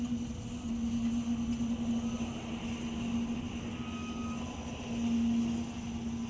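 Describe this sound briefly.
Freight train of double-stacked container well cars rolling past: a steady rumble of wheels on the rails with a constant low hum.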